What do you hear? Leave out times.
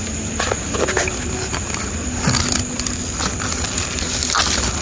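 Dry leaves rustling and crackling in a few short bursts as a cat shifts its paws over them.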